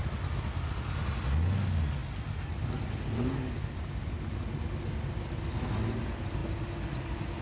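Holden Commodore SS's V8 idling as the car rolls slowly, with short throttle blips about one and a half and three and a half seconds in. Near the end a louder, deeper engine rumble takes over from a supercharged HQ Monaro arriving.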